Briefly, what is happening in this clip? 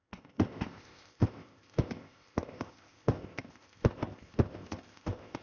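A 118-shot consumer firework cake firing.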